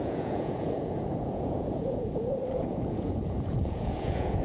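Sea surf breaking and washing up a beach, with strong wind buffeting the microphone.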